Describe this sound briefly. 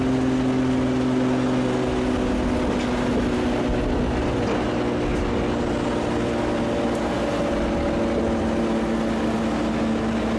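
Diesel engine of a Brandt road-rail truck running steadily as it rolls past on the rails with tie gondolas, over continuous wheel-on-rail rumble.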